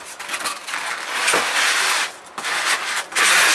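Cardboard box flaps and foam packing sheets rubbing and scraping as a radiator is unpacked, with longer, louder scrapes about one and a half seconds in and again near the end.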